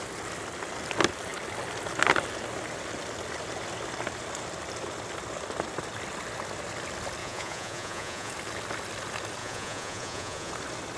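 Water from a garden hose running into a Treegator slow-release watering bag: a faint, steady flow as the bag fills. A couple of light knocks come about one and two seconds in.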